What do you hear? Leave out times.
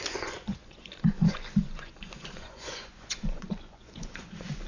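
Close-miked chewing and mouth sounds of people eating soft baked ziti.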